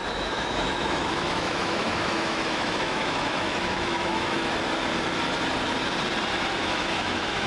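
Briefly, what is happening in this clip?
Northern Rail multiple-unit train running past along the platform close by: a loud, steady rumble of wheels on rail with a faint whine above it.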